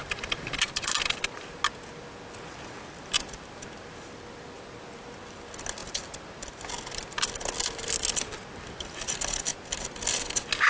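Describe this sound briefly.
Intermittent handling noise: a plastic camera mount clicking and sliding on a foam airframe, with several short scratching strokes of a hand tool on the foam.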